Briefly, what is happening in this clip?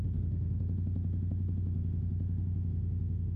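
A 2011 Chevy Suburban 2500's L96 6.0-litre V8, breathing through JBA short headers and a Flowmaster FlowFX exhaust, cold-started.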